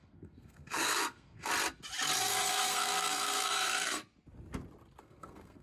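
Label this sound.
cordless drill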